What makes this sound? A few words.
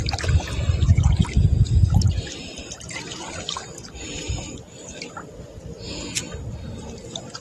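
wading water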